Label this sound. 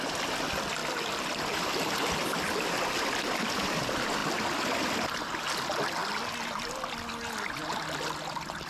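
river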